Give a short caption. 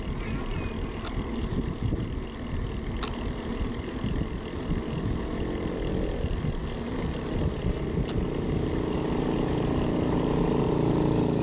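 Wind rushing over the microphone of a moving bicycle.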